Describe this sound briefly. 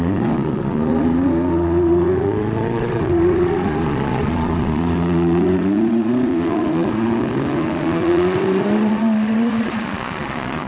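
Supercar engines accelerating hard away through the gears, the revs climbing and dropping back at each upshift. This happens in two runs.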